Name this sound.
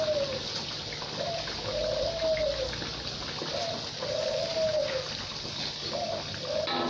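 bird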